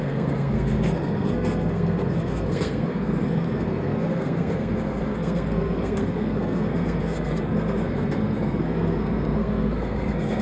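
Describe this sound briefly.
Felt-tip pen scratching across paper in short strokes as cursive words are written by hand, over a steady low background hum.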